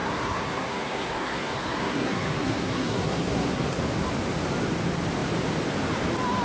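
Steady rushing of surf breaking on the beach, mixed with wind on the microphone.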